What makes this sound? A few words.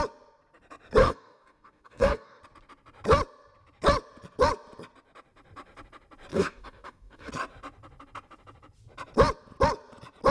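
dog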